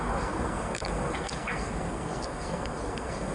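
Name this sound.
bird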